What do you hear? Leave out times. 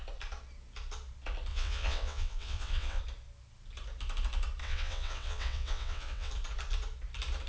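Typing on a computer keyboard: quick runs of keystroke clicks broken by short pauses.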